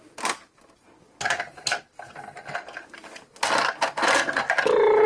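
Hard recycled-plastic toy parts clicking and knocking as a toy fire truck is pushed into a toy fire station and its doors are handled, with a denser clatter nearly four seconds in. Near the end a person makes a short held "ohh".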